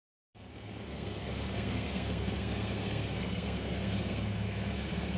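Boat engine running steadily at speed, with water rushing past the hull and wind on the microphone; it starts suddenly a little under half a second in, after silence.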